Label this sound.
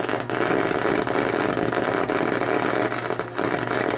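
arc welder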